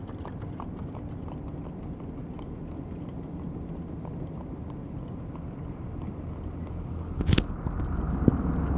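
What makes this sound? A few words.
car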